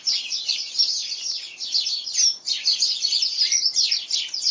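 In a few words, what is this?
birds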